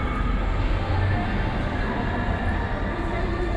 pasio del puerto, Valparaíso, Chile - passage walk, ambience
Valparaiso, passage to the harbour and train station, ambience, short walk
(Sony PCM D50, OKM2)